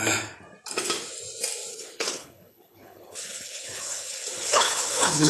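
Metal clinks and knocks from a pressure cooker's weight and lid being handled. About three and a half seconds in, a steady hiss of escaping steam starts from the opened vent, with louder metal scraping near the end.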